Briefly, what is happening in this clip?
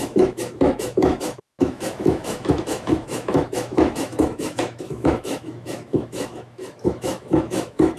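Raw potato pushed back and forth over a plastic mandoline slicer's blade, cutting thin chip-like slices.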